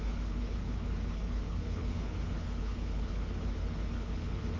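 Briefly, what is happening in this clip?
Helicopter engine and rotor running steadily at ground idle, heard from inside the cockpit as a loud, deep, unbroken drone.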